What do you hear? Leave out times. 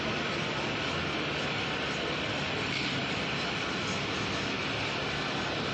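Belt-driven wood lathe running while a hand-held gouge cuts into the spinning timber blank: a steady, unbroken scraping hiss of wood being turned, with a low machine hum beneath.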